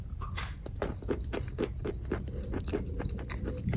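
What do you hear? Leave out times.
Close-miked chewing of chalk coated in wet clay paste: a dense run of sharp crunches and crackles as the chalk breaks between the teeth.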